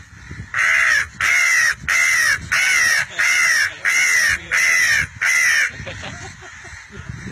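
Eight loud crow caws in a steady series, about two-thirds of a second apart, from about half a second in until about five and a half seconds in. Each caw is short and harsh, rising and then falling in pitch.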